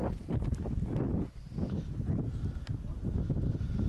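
Wind buffeting the camera's microphone, a steady low rumble, with a few soft knocks from the camera being carried.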